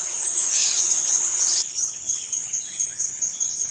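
Steady high chirring of crickets, with a few faint bird chirps about half a second in.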